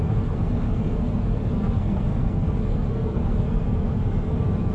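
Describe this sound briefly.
Semi-truck running at a steady cruise: an even low engine drone with road and tyre noise and a faint steady whine, unchanging throughout.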